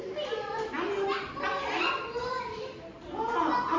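A group of young children's voices chattering and calling together, several at once.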